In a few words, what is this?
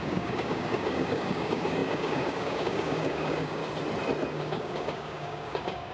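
train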